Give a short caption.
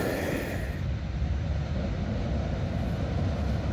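Railway train running on the track, a heavy steady low rumble.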